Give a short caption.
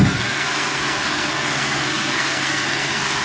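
Roomba robot vacuum running with a steady whir and hiss.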